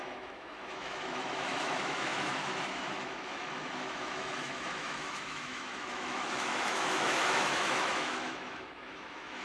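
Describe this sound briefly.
Meinl 22-inch sea drum tilted slowly back and forth, the loose beads inside rolling across the head in a surf-like wash. The sound swells and fades.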